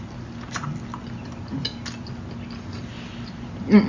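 Close-up soft chewing with a few faint wet mouth clicks as a sauce-coated boiled egg is eaten, and a short hummed voice sound near the end.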